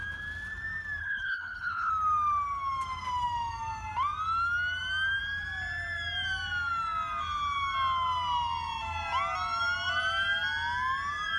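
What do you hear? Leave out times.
Sirens of Danish police cars and an ambulance wailing together, several slow rising-and-falling sweeps overlapping out of step, over a low traffic rumble.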